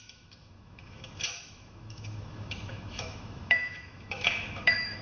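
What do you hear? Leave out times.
Small metal parts and hand tools clicking and clinking against a small Briggs & Stratton lawnmower engine as it is taken apart by hand, in irregular scattered taps.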